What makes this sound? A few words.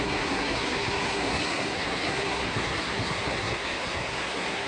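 ocean surf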